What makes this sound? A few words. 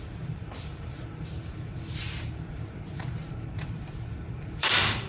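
knock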